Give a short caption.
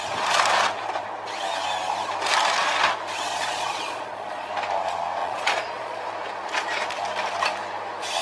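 Eco Log forestry harvester's diesel engine running steadily, dipping slightly under load.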